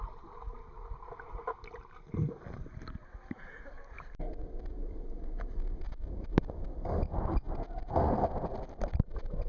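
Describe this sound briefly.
Pool water heard through a submerged waterproof camera's microphone: muffled rushing and gurgling of moving water and bubbles, with a few sharp knocks.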